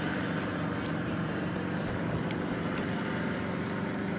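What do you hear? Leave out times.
Helicopter engine and rotor running with a steady drone.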